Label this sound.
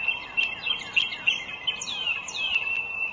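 eaglet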